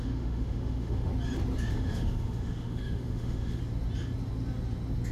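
Toronto Rocket subway train running, heard from inside the car: a steady low rumble of wheels and running gear.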